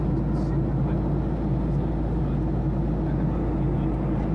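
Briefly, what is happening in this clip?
Aircraft cabin noise at cruise: a steady drone of engines and rushing air with a constant hum.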